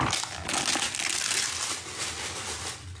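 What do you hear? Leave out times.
A cardboard trading-card hanger box being torn open by hand: a couple of sharp snaps.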